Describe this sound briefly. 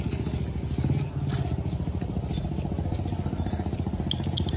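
A small engine running steadily with a fast, even putter.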